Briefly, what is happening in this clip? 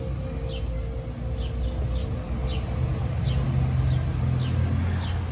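A small bird chirping again and again.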